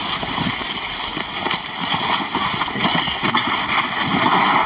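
Several people's footsteps crunching and shuffling through dry grass, with rustling and irregular knocks, as they carry a heavy load.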